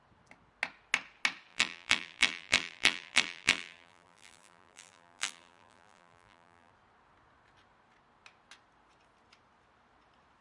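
A hand hammer striking about ten quick, even blows, roughly three a second, then one more blow a couple of seconds later and a few light taps near the end.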